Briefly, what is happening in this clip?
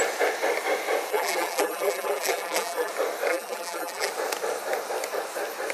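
G-scale garden railway model steam locomotive chuffing quickly and evenly as it hauls its coaches past, fading as the train draws away. Sharp clicks of the wheels over the rail joints come through now and then.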